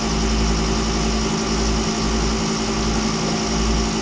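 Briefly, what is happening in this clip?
Small engine running at a constant speed with a steady multi-pitched hum and a low rumble: a portable generator.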